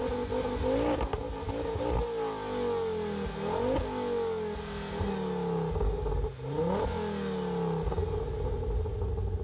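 Ford Focus RS Mk2's turbocharged 2.5-litre five-cylinder engine revving through a Milltek exhaust with the car standing still. It gives three quick blips of the throttle about three seconds apart, and each time the revs fall slowly back toward idle. A few sharp cracks from the exhaust come around the first two blips.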